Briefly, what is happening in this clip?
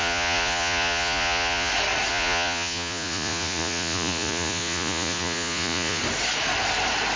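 Flip-top cap assembling machine running: a vibratory bowl feeder hums steadily while the plastic caps rattle through its tracks and chutes, over dense fast clicking from the assembly mechanism.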